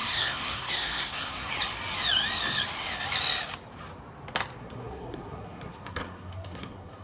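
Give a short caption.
A brush scrubbing a car tyre and wheel rim, with high squeaking that wavers in pitch. It comes in two long stretches.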